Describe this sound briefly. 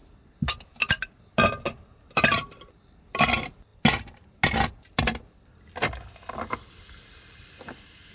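Ice cubes dropped one by one into a glass tumbler, a run of sharp clinks against the glass.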